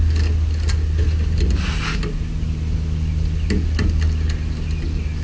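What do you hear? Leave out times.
Scattered light metallic clicks and ticks of the broomed-out steel wires of a wire rope end being worked by hand and squeezed together to fit into a spelter socket, over a steady low hum.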